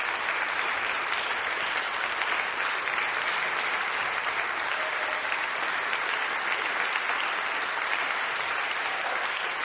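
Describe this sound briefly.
Audience applauding steadily for nearly half a minute.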